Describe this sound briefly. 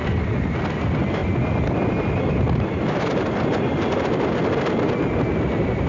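Strong wind buffeting the microphone, a dense low rumble throughout, over the sound of a slow passenger train of coaches rolling across a long rail bridge over the sea.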